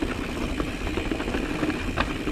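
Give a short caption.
Mountain bike rolling over a rocky dirt trail: steady tyre and drivetrain noise with a constant hum, broken by frequent small clicks and rattles as the wheels hit stones.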